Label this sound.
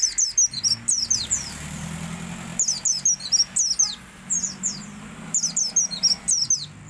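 songbird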